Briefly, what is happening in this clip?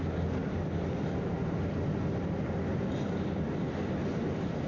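Kinshofer hydraulic drum cutter on a Terex Fuchs MHL 350 grinding salt off a tunnel face. The grinding is heard as a loud, steady drone over the machine's running hum.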